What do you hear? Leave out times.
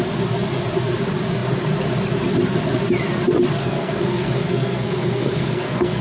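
Steady outdoor insect chorus, a continuous high-pitched chirring.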